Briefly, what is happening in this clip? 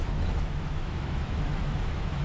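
Cab of an Isuzu Erga city bus on the move: the engine rumbles low under a steady hiss of tyres on a rain-soaked road.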